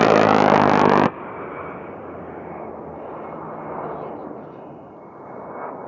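An A-10 Thunderbolt II's GAU-8 Avenger 30 mm rotary cannon firing a burst, a loud buzzing brrrt that cuts off suddenly about a second in. After it, the jet's twin turbofan engines run on much more quietly with a faint steady whine.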